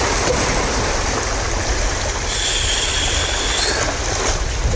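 Small waves washing over jetty rocks with wind buffeting the microphone. Midway a faint high whine sounds for about a second and a half.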